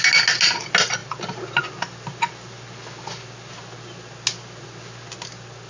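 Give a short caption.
Steel open-end spanner clinking against a nut and steel washer as a bolt is fitted and tightened: scattered sharp metal clicks and taps.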